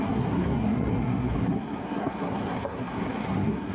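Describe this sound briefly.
BMW R1250GS boxer-twin engine running at low speed while the heavily loaded motorcycle rolls over loose gravel, with tyre noise on the stones and wind on the helmet microphone.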